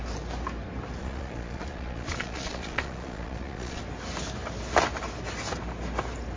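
Handling noises from a cross-stitch project and its frame: soft rustling with a few light clicks and taps, the sharpest about five seconds in, over a low steady hum.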